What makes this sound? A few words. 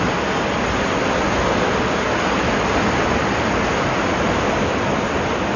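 waves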